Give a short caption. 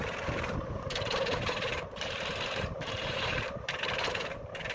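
Wood lathe turning: a hand-held turning tool cuts a spinning wood blank with a steady rasping, shaving noise over the low running of the lathe.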